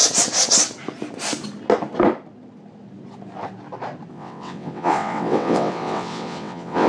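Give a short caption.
Hands handling inflated latex balloons, rubbing against them.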